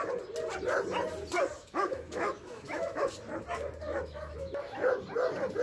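German Shepherd dog barking over and over, with whines in between.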